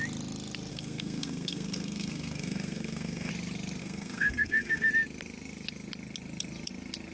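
An engine running steadily, with a low drone that weakens about halfway through. A quick run of short high chirps comes about four and a half seconds in, with scattered light clicks.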